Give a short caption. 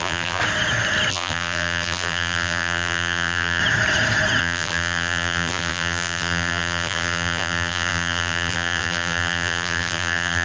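Steady night chorus of insects and frogs, a constant high-pitched buzzing.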